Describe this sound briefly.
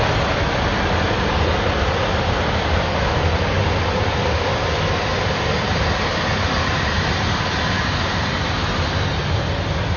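Engines of a line of tow trucks driving past, a steady heavy rumble with road noise.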